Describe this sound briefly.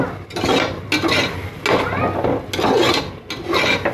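A slotted metal spoon stirs thick paste in an aluminium pressure cooker, scraping and clinking against the pot's sides and bottom in quick, irregular strokes over a light sizzle.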